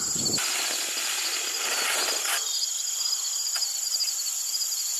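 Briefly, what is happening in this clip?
Insects chirring steadily: a continuous high-pitched, rapidly pulsing trill, with a few faint soft ticks over it.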